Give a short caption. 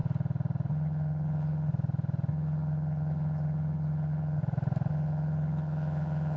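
Suzuki King Quad ATV engine running at a steady pace, an even drone that holds without revving up or down.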